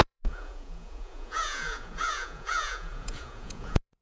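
A crow cawing three times, about half a second apart, over a loud steady hiss.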